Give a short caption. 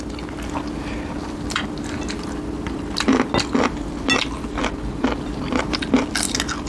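Close-up eating sounds: chewing and crisp biting of raw vegetables and green mango, scattered wet clicks and crunches, over a faint steady hum.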